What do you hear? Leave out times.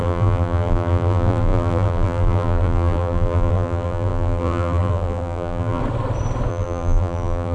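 Motorcycle riding over a rough dirt track: steady engine and wind noise.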